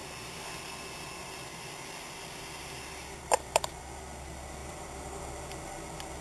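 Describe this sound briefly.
Giles Chesterfried commercial fryer running with a steady fan-like hum and whir.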